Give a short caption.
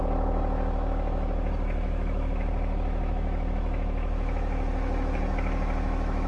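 John Deere 1025R compact tractor's three-cylinder diesel running steadily.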